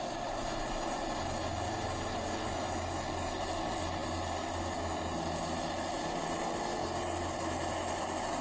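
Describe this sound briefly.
Acetylene torch flame burning steadily with a continuous rushing hiss while melting pewter in a ceramic crucible.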